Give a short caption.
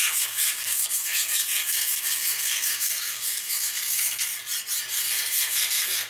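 A hand sharpening stone scraped in repeated strokes along the edge of a planer blade, honing the freshly ground edge.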